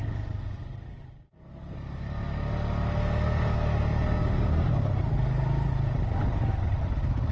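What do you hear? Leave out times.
Motorcycle engine running steadily while riding.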